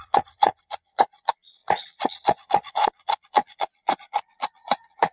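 Knife blade chopping into thin wooden strips on a wooden board in quick, even strokes, about three to four a second.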